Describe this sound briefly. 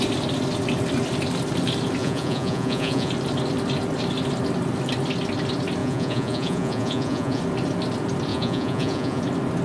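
Hot oil sizzling and crackling in a wok as pieces of salt-and-pepper fried chicken and basil leaves deep-fry, over a steady low hum.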